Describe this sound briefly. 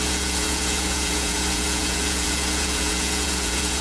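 Steady electrical hum with a few low overtones under a constant hiss, unchanging throughout; no voice comes through.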